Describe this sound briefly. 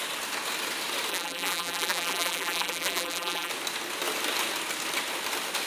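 Hard rain pattering steadily on a skylight pane, a dense, unbroken drumming of countless drops on the glazing.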